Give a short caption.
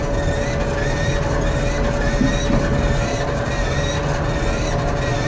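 Pioneer P3-AT mobile robot powered on.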